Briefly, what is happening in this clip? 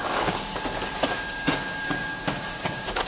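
Electric roller shutter door opening.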